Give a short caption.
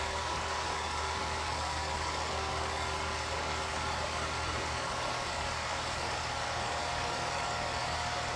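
Home-movie film projector running steadily: an even motor whir with a constant hiss and low hum.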